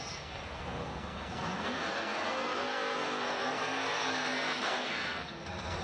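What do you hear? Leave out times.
Small-tire drag race cars' engines revving hard, the pitch sweeping up and down again and again.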